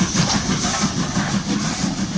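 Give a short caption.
LMS Jubilee-class three-cylinder 4-6-0 steam locomotive approaching and passing with its train: a steady rhythmic beat with hiss, growing louder to a peak as the engine comes past. The coaches follow with clickety-clack over the rail joints.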